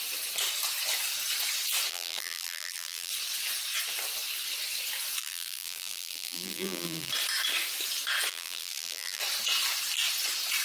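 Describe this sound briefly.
Close-up chewing of crisp salad: irregular wet crunches and crackles.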